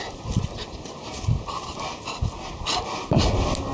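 Small dog panting in short quick breaths while playing, with a louder burst of noise about three seconds in.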